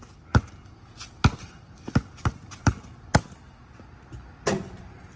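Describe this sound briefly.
A basketball dribbled on a concrete driveway.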